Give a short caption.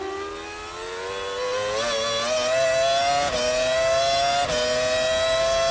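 Onboard sound of a 2000 BAR-Honda Formula One car's Honda V10 at high revs.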